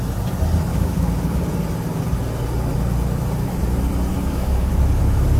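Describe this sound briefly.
Toyota Land Cruiser driving along a country road: a steady low engine and road rumble.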